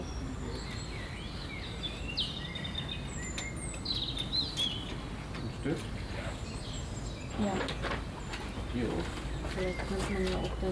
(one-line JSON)
{"title": "Hangelsberg, Deutschland - station ambience, train arrives", "date": "2015-04-11 18:55:00", "description": "regional train arrives at Hangelsberg station.\n(Sony PCM D50, OKM2)", "latitude": "52.40", "longitude": "13.92", "altitude": "45", "timezone": "Europe/Berlin"}